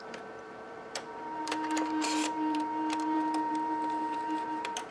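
Canon 300II microfilm scanner's motorised film transport running for about three and a half seconds, rewinding film that had not caught on the take-up spindle. It is a steady whine with clicks as it starts and stops.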